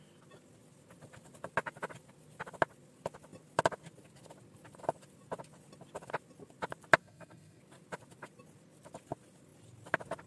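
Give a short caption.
Kitchen knife cutting boiled chicken liver on a wooden cutting board: irregular sharp taps as the blade hits the board.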